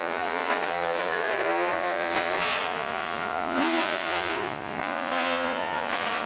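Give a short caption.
Car engines revving and tyres squealing as cars race and drift, over several short clips in a row.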